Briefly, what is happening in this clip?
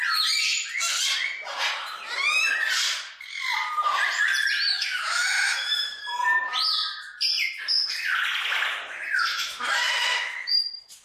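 Goffin's cockatoo calling: a busy string of short squawks and chirpy notes that slide up and down in pitch, with brief pauses between bursts.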